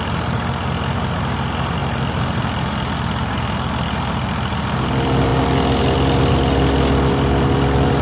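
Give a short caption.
Small electric motor of a miniature model wheat thresher running with a steady hum, driving the threshing drum by belt while it threshes wheat.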